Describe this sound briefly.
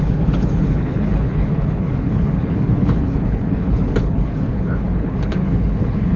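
Car driving on a paved road, heard from inside the cabin: a steady low rumble of engine and tyres.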